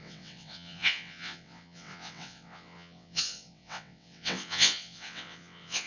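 Plastic electrical wiring connectors being handled and pushed home on an engine: a scattering of sharp plastic clicks and small rattles, the loudest about three and a half and four and a half seconds in. The clicks are the sign of the connectors seating fully.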